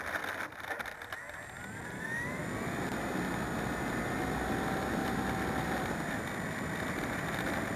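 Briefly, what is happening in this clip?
Motor and propeller of a 1/5-scale RC Cessna 182 running as the model rolls along pavement, heard from a camera on the airframe.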